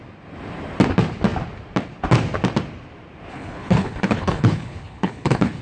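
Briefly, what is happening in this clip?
Aerial fireworks shells bursting in quick volleys of sharp bangs, with short lulls between volleys.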